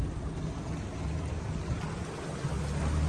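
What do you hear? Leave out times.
Shallow river water rushing and trickling over rocks, a steady wash of noise, with a low steady hum underneath.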